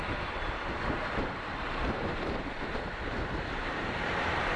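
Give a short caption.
Steady rush of wind on the microphone and road noise from a motorbike riding in traffic.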